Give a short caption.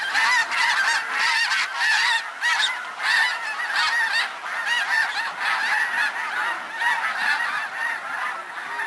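A large flock of snow geese calling, a dense chorus of overlapping honks.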